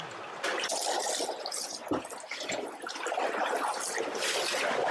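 Sea water sloshing and trickling around a boat's stern, with a sudden splash about half a second in as a fish carcass is thrown overboard.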